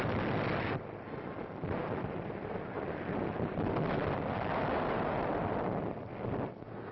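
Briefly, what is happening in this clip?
Warship deck guns firing again and again, the blasts running together into a dense, loud din.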